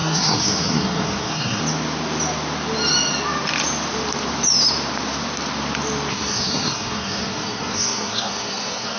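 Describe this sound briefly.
Small birds chirping.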